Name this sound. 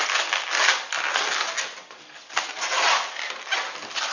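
balloon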